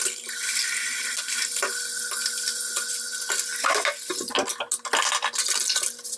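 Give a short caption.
Makeup brushes clattering in a sink basin as they are put in to soak, their handles clicking against the basin and each other.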